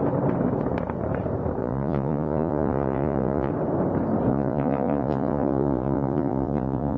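H-IIA rocket's exhaust noise during ascent: a steady rumble with many sharp, irregular crackles scattered through it.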